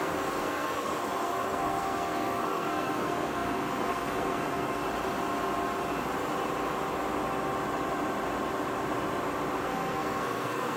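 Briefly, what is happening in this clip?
A 1970 Webster & Bennett 48-inch vertical turret lathe running under power, giving a steady mechanical hum with a constant whine from its drive.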